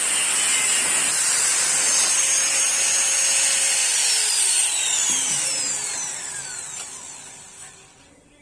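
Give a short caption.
Angle grinder with a thin cut-off disc cutting notches into square steel tube, a loud high whine.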